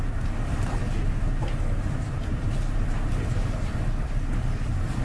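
Steady low rumbling hum with no breaks or changes.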